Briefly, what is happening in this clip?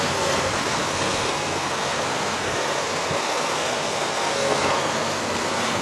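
Steady rushing of a swollen, flooding river running fast past its eroding bank. A tracked excavator's engine runs faintly underneath.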